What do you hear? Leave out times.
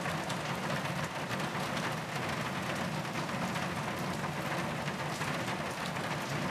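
Steady rain falling on hard brick paving: a dense, even hiss of drop hits.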